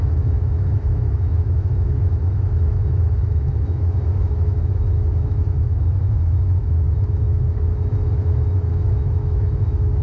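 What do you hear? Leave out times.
Steady in-flight cabin noise of an Airbus A321neo heard at a window seat: a loud low rumble of the engines and airflow, with a steady mid-pitched hum over it.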